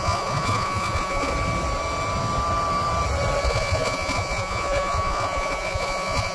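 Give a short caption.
A motorized power tool running steadily at speed with a high whine.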